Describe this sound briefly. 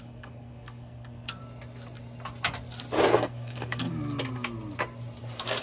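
Hand knocking and scraping against the pickup's metal skid plate and underbody while reaching up for the oil filter: a few sharp taps.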